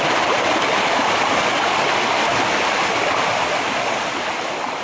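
Shallow sand-and-gravel-bottomed river running over a riffle: a steady rushing of water that slowly fades out toward the end.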